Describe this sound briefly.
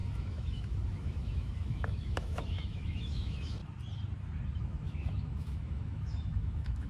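Outdoor rural ambience: a steady low rumble with faint bird chirps and a few small clicks scattered through it.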